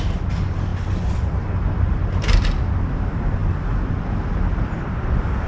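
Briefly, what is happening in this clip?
A car driving, with a steady engine and road rumble that grows gradually louder.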